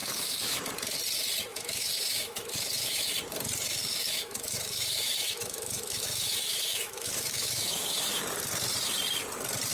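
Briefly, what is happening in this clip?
Wood lathe spinning a rough, bark-covered log while a hand-held turning gouge cuts into it, roughing it down to a cylinder. A continuous scraping cut with many brief dips and returns.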